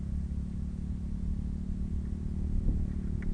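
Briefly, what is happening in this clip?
Wind buffeting the microphone in gusts.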